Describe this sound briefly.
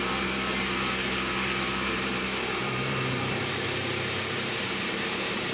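CNC milling machine side-cutting a metal block with a long end mill under flood coolant: a steady cutting noise with a constant whine from the spindle and cutter.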